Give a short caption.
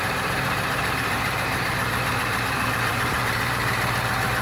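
Engine of a 1991 International 4600 dump truck idling steadily.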